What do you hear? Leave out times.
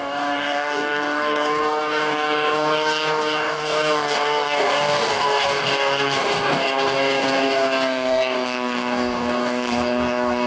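The 30cc single-cylinder two-stroke gas engine and propeller of a radio-controlled Extra 260 model plane in flight, running steadily with a droning engine note.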